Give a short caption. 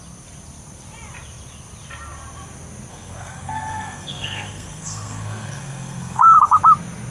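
Zebra dove calling.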